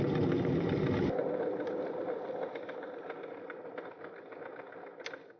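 Metal meat grinder running and grinding soft cookies into crumbs, a dense mechanical churning with a fine rattle. It changes abruptly less than one and a half seconds in and then fades away gradually, with a single click near the end.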